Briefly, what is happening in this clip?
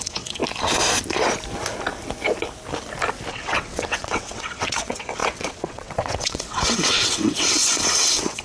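Close-up biting and chewing of sauced fried chicken (yangnyeom chicken): crisp crunches of the fried coating between quieter chewing.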